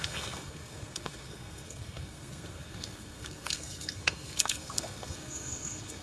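A small hooked fish splashing at the water's surface as it is played and lifted out, a handful of short sharp splashes around three and a half to four and a half seconds in, over a steady low background rumble.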